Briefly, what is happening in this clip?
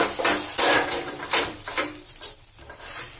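A wooden spatula stirring and scraping thick, nearly dry carrot halwa against a steel kadhai. It makes a run of scraping strokes.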